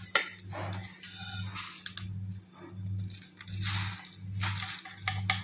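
Dry-roasted cumin seeds being tipped and slid out of a metal kadai onto a plate: a dry, rattling hiss of pouring seeds, with sharp clicks and knocks of the pan.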